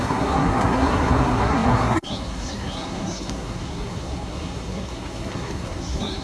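Steady outdoor background noise that breaks off abruptly at a cut, giving way to quieter riverside ambience with small birds chirping in short rising calls, more often towards the end.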